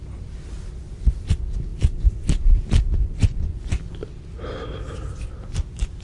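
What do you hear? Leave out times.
Close-miked ASMR hand sounds: fingers and palms rubbing, snapping and tapping right at a condenser microphone, giving a fast crispy crackle of small clicks over low thumps.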